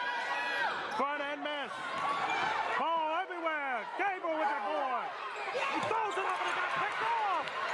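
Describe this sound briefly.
Basketball game sound in a gym: several voices of players and spectators calling out over one another, and a basketball bouncing on the hardwood court.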